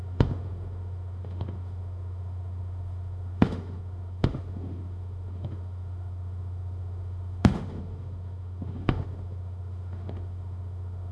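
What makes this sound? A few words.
fireworks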